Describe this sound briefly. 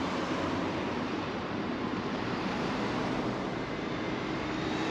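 Road traffic passing close by on a multi-lane city road: cars swell and fade one after another several times, their engine notes sliding in pitch as they go past.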